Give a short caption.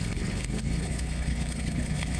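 An engine-driven welding machine running steadily at low idle.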